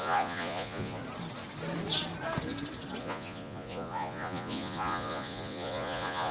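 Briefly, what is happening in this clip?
Players and onlookers on a football pitch shouting and calling out, heard at a distance over a steady hiss.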